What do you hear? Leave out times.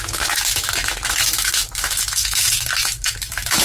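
Pokémon Scarlet & Violet 151 booster pack's foil wrapper crinkling as it is handled and torn open along the top strip.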